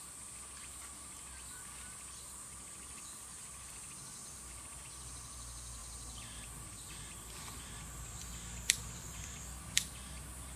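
Steady insect chirring in rural surroundings, with three sharp clicks in the last few seconds.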